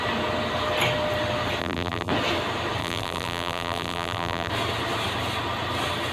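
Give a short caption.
Diesel engines of a mini excavator and a mobile crane running steadily.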